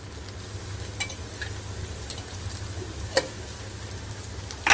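Sliced onions and chillies frying in oil in a rice cooker pot, a faint steady sizzle with a few light clicks. A sharp knock comes near the end.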